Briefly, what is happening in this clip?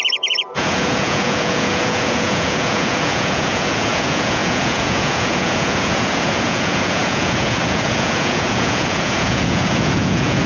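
Fast mountain stream rushing over boulders.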